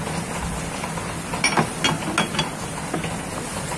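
A few sharp clinks of a kitchen utensil or dish against the cooking pot, about four in quick succession near the middle, as diced carrots are tipped into the stew, over a low steady background hiss.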